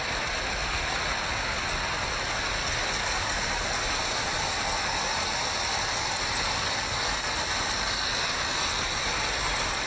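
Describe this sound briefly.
Märklin model trains running on metal M-track: a steady, even rolling hiss of wheels on the rails.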